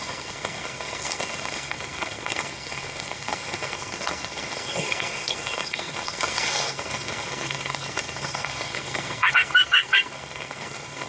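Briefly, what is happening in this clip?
Wild turkey calling in two short series of loud, evenly spaced yelping notes.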